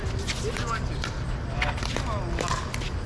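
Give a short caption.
Pickleball rally: repeated sharp pops of paddles hitting the hollow plastic ball, with the ball bouncing on the hard court, over a steady low rumble. Faint voices come and go in between.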